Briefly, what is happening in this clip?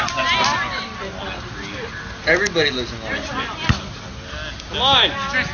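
Soccer players shouting calls across the field, with two sharp thuds of a soccer ball being kicked.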